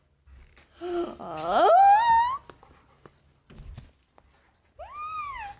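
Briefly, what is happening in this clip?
A dog whining: one long, loud call rising steeply in pitch.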